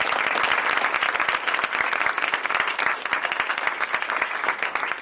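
Audience and board members applauding, many hands clapping steadily, tapering off near the end.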